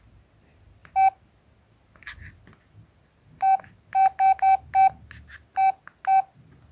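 Samsung flip phone's keypad tones as its buttons are pressed: eight short beeps, all of the same pitch. One comes alone about a second in, then seven in a quick run a few seconds later.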